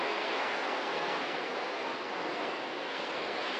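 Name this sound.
ocean waves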